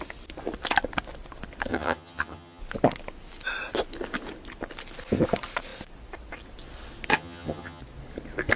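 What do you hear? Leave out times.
Close-miked eating sounds: wet mouth clicks and smacks.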